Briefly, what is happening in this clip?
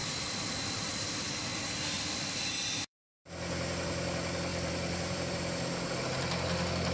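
CNC vertical milling machine cutting metal: a steady, loud mix of cutting noise and spindle tones.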